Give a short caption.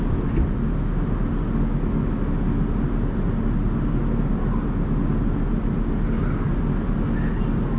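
New York City subway train heard from inside the car: a steady rumble and rattle of wheels on the track as it pulls out of a station and gathers speed.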